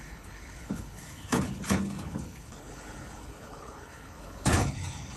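A few sharp knocks and clatters of objects set down on a stainless-steel stall counter among steel pots: two close together about one and a half seconds in, the loudest near the end, over a steady low background hum.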